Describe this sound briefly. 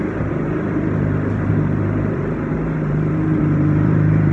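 Walk-behind lawn mower's small engine running steadily under mowing load.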